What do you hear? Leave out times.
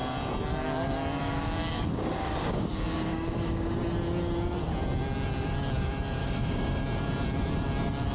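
Racing moped's small engine heard onboard, revving hard with its pitch climbing and dropping back again and again as the rider accelerates out of corners and backs off, over a steady rush of wind and road noise.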